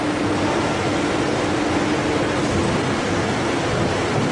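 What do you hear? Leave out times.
Steady hum and hiss of automated factory production-line machinery carrying motorcycle cylinder heads.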